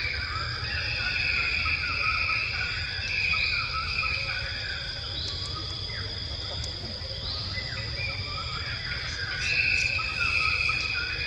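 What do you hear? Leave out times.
Insects calling: a steady high trill throughout.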